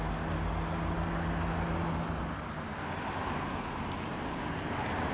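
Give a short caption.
MBTA commuter train hauled by a diesel locomotive.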